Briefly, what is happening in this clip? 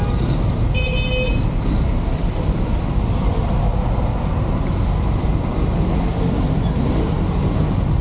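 Steady low engine rumble and traffic noise inside a truck cab moving slowly through dense city traffic.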